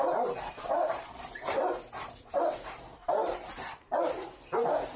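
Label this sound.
dog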